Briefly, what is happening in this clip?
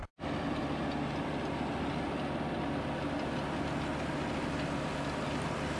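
New Holland tractor's diesel engine running steadily under load, driving a rear-mounted rototiller that churns through the soil.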